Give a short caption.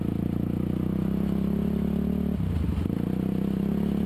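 Dirt bike engine running at a steady pitch while riding.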